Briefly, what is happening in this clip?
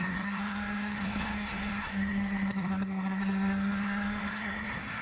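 Motorcycle engine at speed, heard from an onboard camera: its note holds, drops several times and climbs back as the rider works the throttle and gears through bends. Steady wind rush runs under it.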